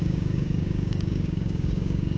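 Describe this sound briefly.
Tuk-tuk's small engine running steadily under way, with a fast even pulse, and a few light rattling clicks scattered through.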